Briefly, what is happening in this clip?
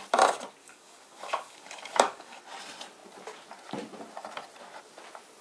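Hard plastic toy truck being handled and turned over on a tabletop: irregular clicks, knocks and light rattles of plastic, with stretches of rubbing and scraping in between.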